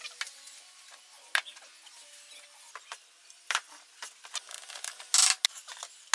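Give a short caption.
Wooden stool parts being handled and fitted together on a workbench: scattered light wooden knocks and clicks, with a few short scraping rubs of wood on wood.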